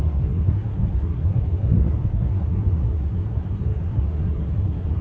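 Steady low road and engine rumble heard from inside a Honda Fit's cabin while it cruises at expressway speed.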